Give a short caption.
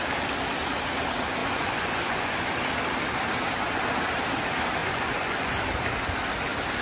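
Small waterfall in an ornamental fountain pond, water falling over a rockery and splashing steadily into the pool.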